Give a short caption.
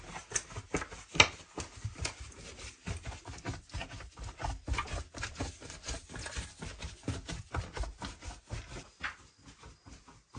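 Large batch of bread dough being kneaded by hand in a wooden trough.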